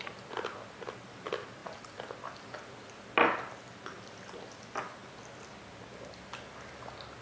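Pop Rocks candy crackling in a child's mouth as he chews it: a scatter of small sharp pops and crunches, with one louder knock about three seconds in.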